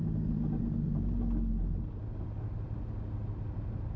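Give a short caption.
Heavy truck's diesel engine running under load, heard from inside the cab.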